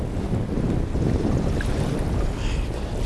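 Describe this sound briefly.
Steady, loud wind rumbling on the microphone over choppy water lapping close by.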